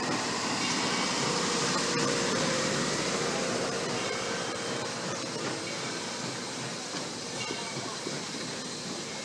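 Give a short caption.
A steam locomotive passing close at low speed.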